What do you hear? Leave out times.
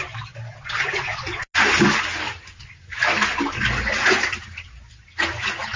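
Water splashing and sloshing in a small pool as a person swims and moves through it, in irregular surges with short pauses.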